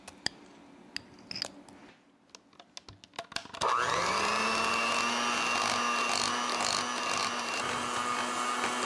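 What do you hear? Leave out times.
Electric hand mixer beating heavy cream into cream cheese frosting: a few light clicks first.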